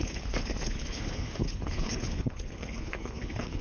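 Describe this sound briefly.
Mountain bike riding fast down a dirt trail: tyres rolling over dirt and rocks, with the bike rattling and knocking over bumps.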